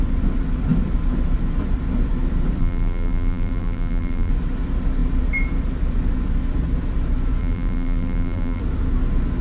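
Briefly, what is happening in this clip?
DRC1000-series diesel railcar running with a steady low engine and wheel rumble as it slows to a stop at the station.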